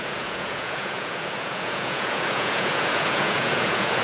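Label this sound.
wind and surf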